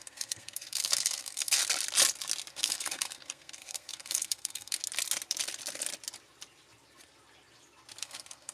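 Foil wrapper of a 2019 Topps Chrome baseball card pack crinkling and tearing as it is opened by hand, busy for about five seconds. After that it goes quieter, with faint rustling as the cards are slid out near the end.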